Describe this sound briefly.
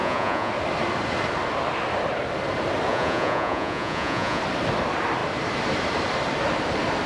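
Distant roar of an Airbus A320-232's IAE V2500 jet engines during landing, with wind on the microphone.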